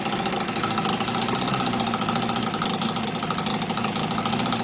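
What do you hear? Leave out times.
A 10cc single-cylinder, water-cooled flathead petrol model engine (Edgar Westbury's Whippet design) running steadily.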